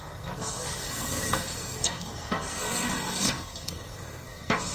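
White chalk drawing on a blackboard, tracing a large oval in a few faint strokes with short breaks between them.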